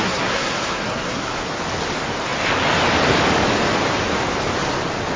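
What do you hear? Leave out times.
Waves washing onto the shore.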